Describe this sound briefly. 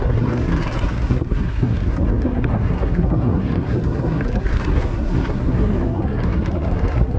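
Wind buffeting the microphone of a mountain bike ridden fast down a dirt freeride trail, over the noise of the tyres and the bike rattling beneath it.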